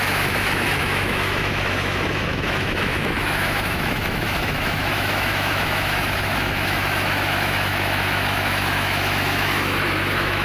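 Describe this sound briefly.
Force Ox 25 tractor's 27 hp diesel engine running steadily, driving a belt-driven mini harvester, with the even rush of the harvester's machinery over the engine's hum.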